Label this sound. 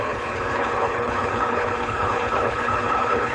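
stand mixer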